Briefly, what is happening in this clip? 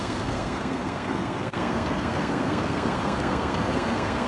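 Floodwater of the swollen River Ribble rushing and pouring over walls and railings.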